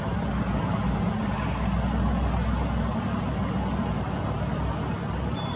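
Steady low rumble of distant engine noise, like far-off traffic. Near the end there is a short, rapid run of high ticks.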